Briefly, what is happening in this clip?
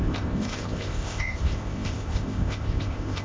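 City bus engine running, heard from inside the cabin as a steady low rumble with a wavering drone.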